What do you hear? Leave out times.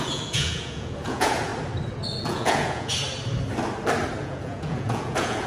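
Squash rally.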